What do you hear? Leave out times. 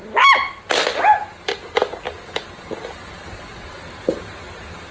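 Poodle puppy giving a string of short, high-pitched barks and yips, about a dozen in all, a few of them drawn out and falling in pitch like a whine.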